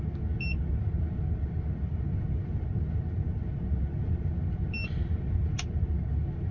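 Handheld Autophix 7150 OBD2 scanner beeping twice as its keys are pressed, with a sharp click just after the second beep, over a steady low rumble.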